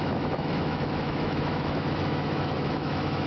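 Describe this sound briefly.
Tow boat's engine running steadily at constant pulling speed, heard from aboard, over an even rush of water and wind.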